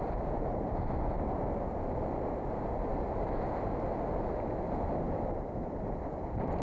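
Steady wind rush buffeting the microphone of a bike-mounted camera at riding speed, with tyres rolling on loose gravel. A brief louder rush comes just before the end.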